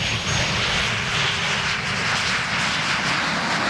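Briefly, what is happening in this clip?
Fouga CM.170 Magister's twin Turbomeca Marboré turbojets at takeoff power during the takeoff run and climb-out: a steady high whine over a rushing roar.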